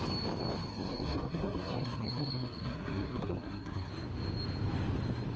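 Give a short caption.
Freight train of autorack cars rolling past close by. There is a steady rumble, with frequent irregular clunks from the wheels and trucks, and a thin, steady high-pitched wheel squeal above it.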